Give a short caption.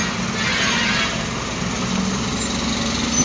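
Diesel engine of a heavily loaded lorry running steadily under load in low gear on a steep climb.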